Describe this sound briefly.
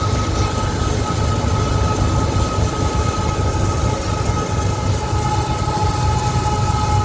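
Freight train with a GE diesel locomotive rolling by, heard from a car keeping pace with it: a steady low rumble of locomotive and wheels mixed with road noise, with two steady whining tones throughout.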